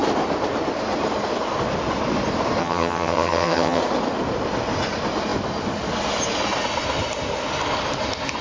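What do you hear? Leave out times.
CSX freight cars rolling past close by.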